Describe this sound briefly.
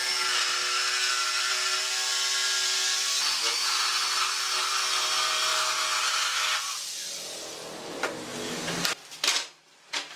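Makita jigsaw cutting a curved line through a pallet-wood board, the motor running steadily as the blade saws through the wood.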